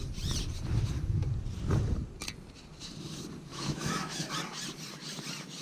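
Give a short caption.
Carbon fishing pole being shipped back, its sections squeaking and rubbing as they slide over the pole rest and through the hands.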